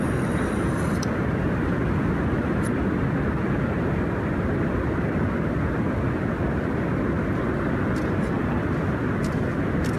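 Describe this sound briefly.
Steady wind buffeting the microphone.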